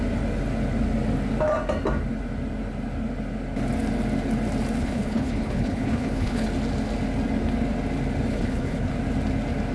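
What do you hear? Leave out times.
Rice and meat simmering and sizzling in a pan on a gas hob over a steady mechanical hum.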